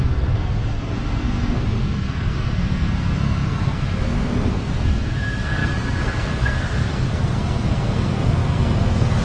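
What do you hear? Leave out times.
City road traffic heard from a moving bicycle: a steady low rumble of wind and road noise, with cars and motorcycles passing. A single sharp click late on, after which the sound drops briefly.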